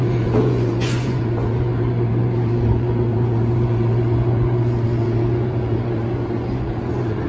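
Steady low mechanical hum with a fainter, higher steady tone above it. A brief scrape or click comes about a second in.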